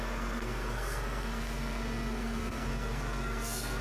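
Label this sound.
fan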